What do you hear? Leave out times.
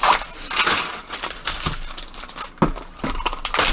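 Trading card packs being torn open: three longer ripping, crinkling stretches of wrapper, with short clicks and rustles of cards being handled in between.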